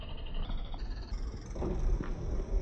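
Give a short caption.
Mountain bike rolling away over a packed dirt track.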